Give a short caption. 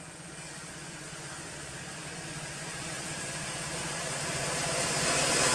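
Metra commuter train led by an EMD F40PH diesel locomotive with a 16-cylinder two-stroke engine.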